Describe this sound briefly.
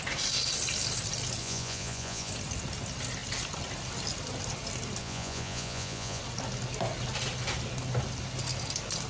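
Breaded chicken breast pieces frying in a pan of hot oil.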